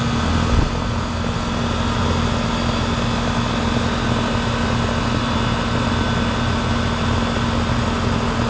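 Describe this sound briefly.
Outdoor air-conditioner condensing units running with a steady compressor hum and fan noise. After a short quieter gap, a Goodman condenser starts with a sharp click.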